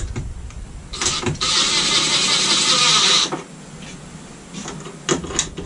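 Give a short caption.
Cordless drill/driver running in two bursts as it drives fasteners at the rooftop air conditioner's ceiling opening.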